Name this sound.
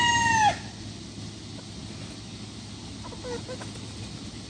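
rooster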